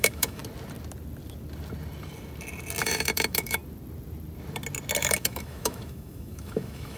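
Milha Náutica Iron kayak's braided steel rudder cable scraping and ticking in short rasping bursts as the rudder control lever is turned, three times: broken strands of the fraying cable rubbing against the side of the housing, a sign the cable is close to snapping.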